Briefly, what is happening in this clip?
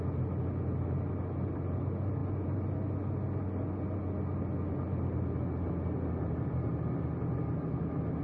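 Vehicle driving along a road: steady engine and road noise with a low hum.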